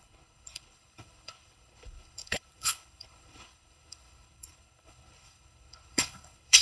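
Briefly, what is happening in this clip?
Close-up eating sounds: a person chewing and biting crunchy toast, with scattered small crackles and clicks.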